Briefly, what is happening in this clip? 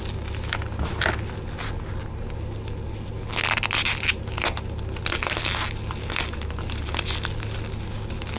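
Gym chalk blocks dusted with starch and powder being squeezed and crumbled by hand, giving soft, irregular crunches and crackles as the chunks break and the powder compresses. A steady low hum runs underneath.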